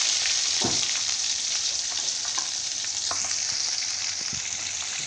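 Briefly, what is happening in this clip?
Gourami fish deep-frying in a wok of used cooking oil: a steady sizzle with a few faint clicks scattered through it.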